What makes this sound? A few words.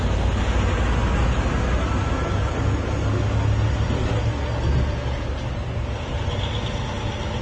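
semi truck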